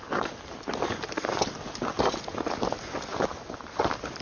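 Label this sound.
footsteps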